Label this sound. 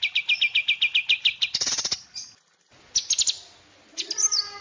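songbird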